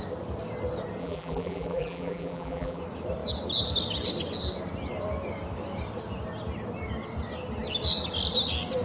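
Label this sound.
whitethroat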